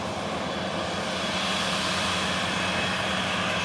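Steady drone of a combine harvester and a tractor hauling a grain cart, running side by side across the field while the combine unloads grain on the move. It swells slightly about a second in.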